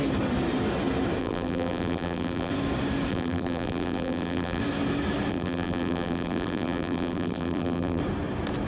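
The tail of a freight train, a rake of MLA box wagons, runs through the station, with wheels running on the rails. The sound fades slowly as the last wagons go by, with a steady tone held underneath.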